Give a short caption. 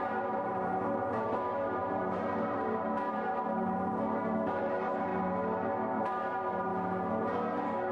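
Full peal of ten bronze church bells cast by Otto in 1951, tuned from F sharp up to high C sharp, all swinging and ringing together, heard close up in the bell chamber.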